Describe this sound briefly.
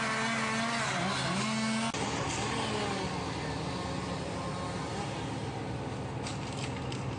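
Engines of tree-removal equipment running steadily with a low hum.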